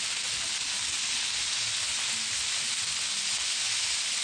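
Steady sizzling hiss of mutura, Kenyan stuffed-intestine sausage, grilling over a charcoal fire.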